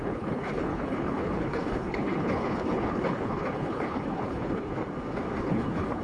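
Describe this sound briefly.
An R32 subway train running at speed on elevated track, heard from inside the front car: a steady rumble of wheels and motors with irregular clicks and clacks as the wheels cross rail joints.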